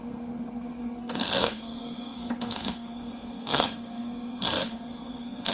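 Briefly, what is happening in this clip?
Wire-feed MIG welder laying tack and stitch welds on thin sheet steel.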